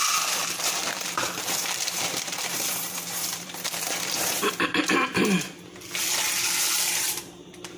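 Pot of water at a rolling boil with elbow noodles in it, bubbling with a steady hiss, and a few short clinks and rattles about four and a half seconds in.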